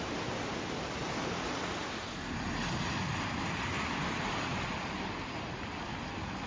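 Sea surf washing over rocks and onto a pebble beach, a steady wash with one wave breaking louder about two and a half seconds in.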